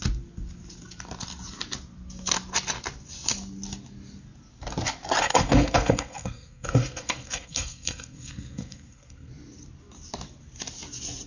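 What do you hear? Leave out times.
Trading cards and a plastic card sleeve being handled.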